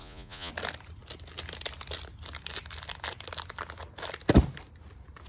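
Plastic packaging crinkling and tearing in short crackles as a pipe fitting is unwrapped by hand, with one dull thump about four seconds in.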